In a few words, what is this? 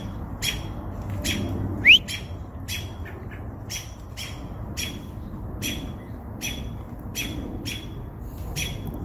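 robin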